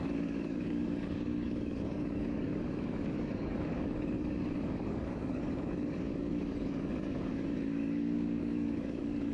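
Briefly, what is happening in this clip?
Enduro motorcycle engine running at a steady pace while riding.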